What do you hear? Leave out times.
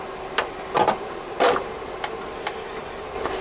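Irregular clicks, taps and knocks of motorcycle tail-section plastics and the grab handle being handled and fitted to the frame.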